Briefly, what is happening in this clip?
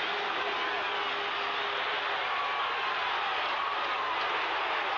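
Ice hockey arena crowd cheering and shouting steadily during a fight on the ice, single voices yelling through the dense din.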